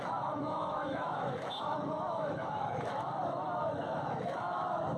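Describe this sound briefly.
A large crowd of Shia mourners chanting a lament in unison, with rhythmic matam, hands beating on chests, keeping the beat.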